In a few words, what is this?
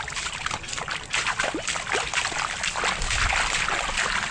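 water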